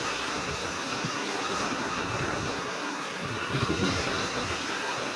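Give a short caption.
Small waves breaking and washing up onto a sand beach, a steady hiss of surf.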